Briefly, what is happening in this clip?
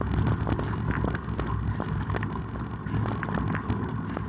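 Riding a road bicycle on a road: a steady rumble of tyres and wind on the microphone, with scattered knocks from the bike and motor traffic alongside.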